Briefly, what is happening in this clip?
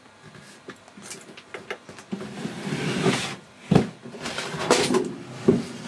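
Metal chassis of a flight data recorder sliding out of its orange metal outer case.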